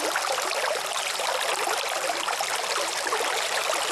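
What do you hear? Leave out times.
Stream water running into a small rocky pool: a steady trickling rush with fine crackle, all in the upper range with no low rumble.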